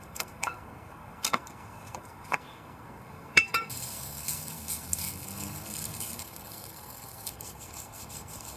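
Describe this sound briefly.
Metal clanks as a steel subframe with steering rack is handled on concrete.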